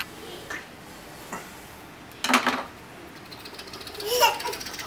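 A toddler's brief excited vocal squeal rising in pitch near the end, leading into giggling, with a short burst of noise about halfway through.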